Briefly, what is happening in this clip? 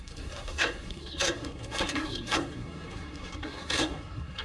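A hand-held metal tool scraping and scratching at the rusty end of a car's exhaust pipe in irregular short strokes, clearing off the crumbled remains of the old flange donut seal so a new one can fit.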